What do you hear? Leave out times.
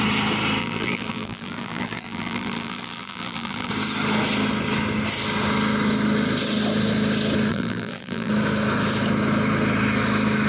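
Portable concrete mixer's small gasoline engine running steadily at one speed, turning the drum. Occasional rattles and knocks come as buckets of gravel and sand are tipped into the drum.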